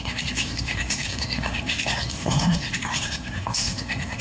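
Toothbrush bristles scrubbing a Pomeranian's teeth in faint, quick scratchy strokes, with a sharper click about three and a half seconds in.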